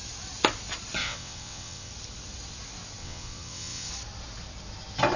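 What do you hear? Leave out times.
Chicken thighs sizzling on the hot grate of a Pit Barrel Cooker.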